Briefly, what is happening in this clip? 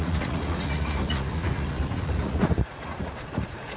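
Small wood-fired Fowler steam locomotive running, heard from its footplate by the open firebox: a steady rumble and rattle of the engine on the rails, with scattered sharp clanks.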